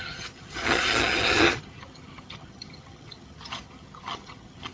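Eating noodle soup: a loud slurp of clam kalguksu noodles lasting about a second, then chewing heard as a run of small clicks.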